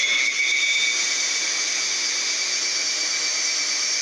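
Bauer handheld electric drain cleaner's motor and cable drum running in reverse, retracting the spring cable into the tool. It makes a steady high-pitched whine.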